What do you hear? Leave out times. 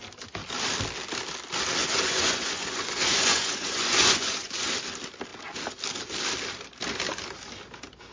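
Packaging being torn open by hand: scissors snipping and tearing through packing tape and a cardboard box.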